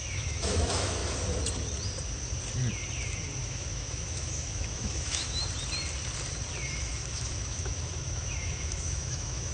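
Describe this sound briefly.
Outdoor forest ambience: a steady high-pitched drone over a low rumble.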